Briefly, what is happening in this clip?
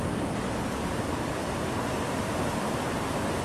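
Sea surf breaking and churning against a rocky shore: a loud, steady rush of water with slight swells and no distinct breaks.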